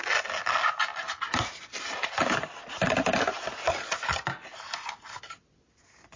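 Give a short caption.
Cardboard carton being opened by hand: its flap scraping and rubbing, with a few sharp clicks, as a plastic paste syringe is slid out.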